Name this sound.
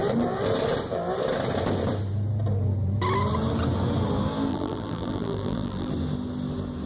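race car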